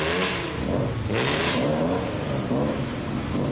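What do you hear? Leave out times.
Classic car engine being revved over and over through a loud exhaust, its note rising and falling in repeated blips that overlap one another.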